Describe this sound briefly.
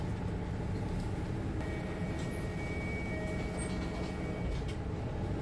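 Cabin noise of a Mercedes-Benz Citaro city bus on the move: its diesel engine running and road rumble heard from inside the passenger saloon.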